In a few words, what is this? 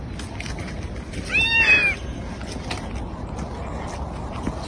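cat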